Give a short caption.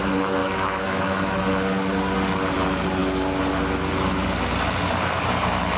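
Zeppelin NT airship's propeller engines running as it lifts off and climbs away, a steady droning hum with a rushing wash of air.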